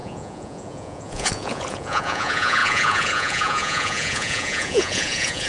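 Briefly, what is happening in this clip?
Lake water splashing and trickling.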